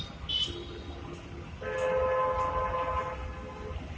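A horn sounding: a quieter steady tone for about a second, then a louder, steady, rich held note lasting about two seconds.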